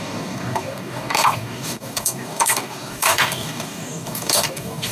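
Sharp plastic clicks and snaps, about six scattered irregularly over a few seconds, as wiring-harness clips and connectors on a bare car dashboard frame are handled and pulled free.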